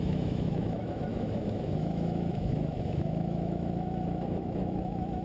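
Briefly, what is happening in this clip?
Go-kart engine heard close up from the kart itself, revving up repeatedly as it accelerates down the straights and dropping back as the driver lifts for the corners, about five climbs in all.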